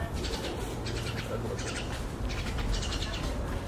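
Small birds giving short, high, rapidly chattering calls, about five times, over a steady low rumble.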